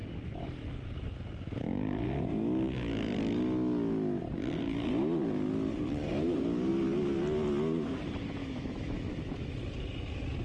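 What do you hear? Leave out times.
65cc two-stroke motocross bikes revving hard through the track, the engine pitch repeatedly climbing and dropping as the riders open and close the throttle.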